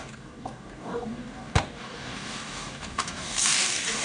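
A bathroom sink tap running, water hissing and splashing into the basin from about three and a half seconds in, after a quiet stretch broken by a single sharp click.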